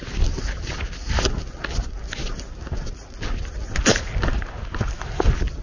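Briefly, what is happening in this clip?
Footsteps walking on a dirt and gravel lane, with a few sharp clicks.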